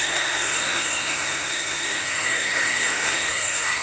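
Electric rotary buffer with a wool cutting pad running steadily against a fiberglass hull, cutting in a polishing compound, with a steady motor whine. Near the end the motor winds down and its pitch falls.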